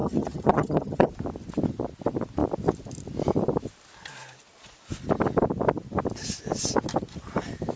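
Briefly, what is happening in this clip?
Hands working a BMW E46's plastic air filter housing lid and filter: rattling, scraping and clicking of hard plastic in repeated bursts with short pauses. The lid will not seat because the filter is not sitting level in the box.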